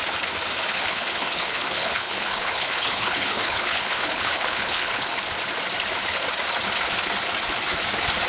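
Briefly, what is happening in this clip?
Small waterfall pouring from a stone wall and splashing steadily into a shallow pool below.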